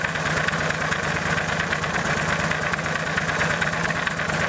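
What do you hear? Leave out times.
Harley-Davidson V-twin running steadily, with noise from the primary chain drive heard close at the primary cover. The owner ties the noise to the Baker DD6 kit's larger 28-tooth motor sprocket, longer primary chain and thicker chain adjusting shoe, since it goes away with the stock primary parts back in.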